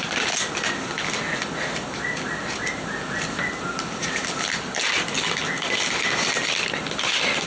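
Plastic packaging crinkling as it is handled and opened, faint, with louder rustles about four and a half seconds in and again near the end.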